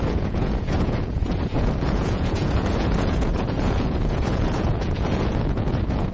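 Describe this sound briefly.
Wind buffeting the microphone from a moving train: a loud, steady rushing with a deep rumble underneath.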